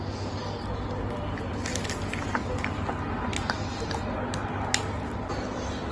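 Soft squishing and a few faint light clicks as a piping bag is squeezed to pipe mousse into small plastic cups, over a steady low hum.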